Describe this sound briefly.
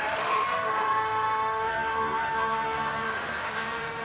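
2020 Yamaha R6's 599 cc inline-four engine running at high revs under way, with wind rush.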